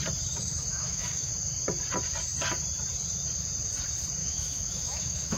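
Steady high drone of insects, with a few light knocks of green bamboo poles being set down on a log frame, the clearest one late on.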